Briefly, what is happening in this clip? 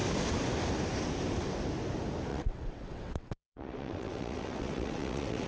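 Ocean surf breaking against a rock jetty, a steady wash that swells and fades.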